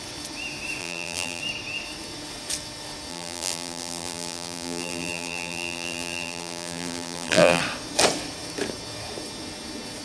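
Custom FableBlades sword cutting a pumpkin: a swish and chop through it about seven seconds in, then a second sharp crack about half a second later.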